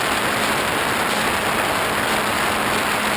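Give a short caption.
Electric motor and propeller of a ParkZone T-28 Trojan RC plane in flight, a steady hum under a loud rush of air over the onboard camera's microphone.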